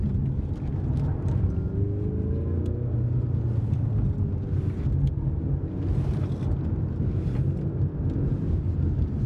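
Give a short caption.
Ford Mustang EcoBoost's turbocharged 2.3-litre four-cylinder engine heard from inside the cabin while being driven hard on a course. The engine note climbs under acceleration and falls away as the throttle is lifted, several times over, over a steady low rumble.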